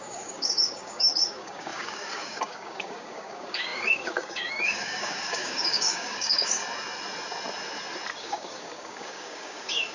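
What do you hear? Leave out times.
Wild songbirds chirping and calling: many short, high chirps and brief trills, scattered irregularly over a steady outdoor hiss.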